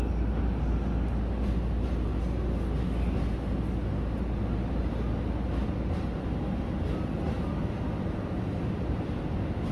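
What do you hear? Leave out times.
JR 313 series electric train running steadily along the line, its continuous low rumble heard from inside the leading car.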